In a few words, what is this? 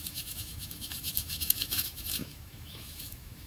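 knife cutting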